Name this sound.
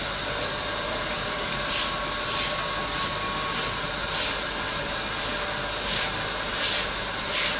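water hose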